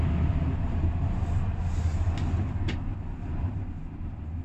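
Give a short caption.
Gondola lift cabin running along its cable, a steady low rumble inside the cabin with a few light clicks.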